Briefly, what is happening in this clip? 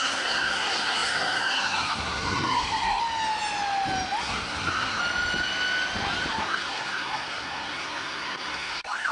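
Emergency vehicle siren on a passing UK response vehicle.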